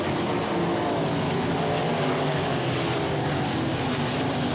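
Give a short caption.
A field of World of Outlaws 410 sprint cars, methanol-burning V8s, racing around the dirt track.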